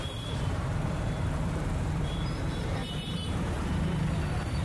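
Street ambience of a busy road: steady traffic noise from passing motorbikes, scooters and trucks, with a few brief high-pitched sounds near the start and about two and three seconds in.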